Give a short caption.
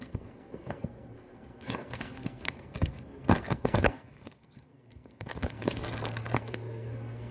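Close handling noise of a phone camera being set up on a glass table.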